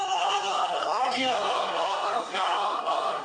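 A crowd of men shouting loud, drawn-out calls of acclaim for a recited verse, dipping in loudness near the end.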